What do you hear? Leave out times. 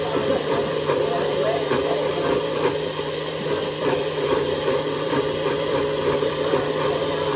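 Countertop blender running under load, puréeing thick sweet potato loosened with oat milk.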